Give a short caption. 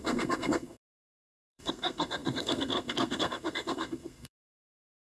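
A coin scratching the latex coating off a paper scratch card in quick, rapid strokes.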